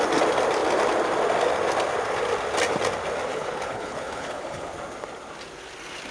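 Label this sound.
model steam locomotive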